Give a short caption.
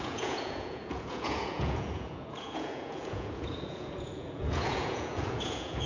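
Squash rally: the ball cracks off rackets and the walls in irregular knocks, with court shoes squeaking on the wooden floor between the shots.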